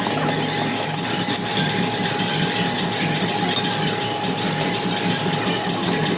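Glassware and a plastic blender jug clinking and being handled on a bar counter, with a faint steady tone in the background.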